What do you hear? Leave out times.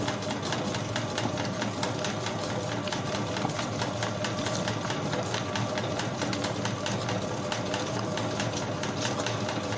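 Commercial spiral dough mixer running steadily, its spiral hook kneading a large batch of bread dough in a steel bowl. The motor hums with a fast, even mechanical rattle.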